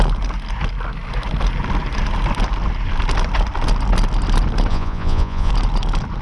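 Mountain bike riding downhill over a rocky dirt trail: a steady low rumble of wind buffeting the microphone, with tyres crunching over loose stones and frequent rattling knocks from the bike.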